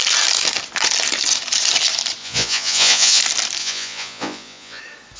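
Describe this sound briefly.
Wrapper of a Panini Adrenalyn XL trading-card booster pack crinkling and tearing as it is opened by hand.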